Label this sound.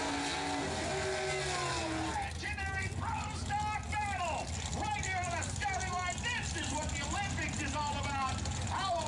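race car engine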